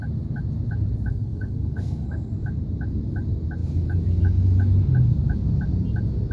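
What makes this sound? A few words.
turn signal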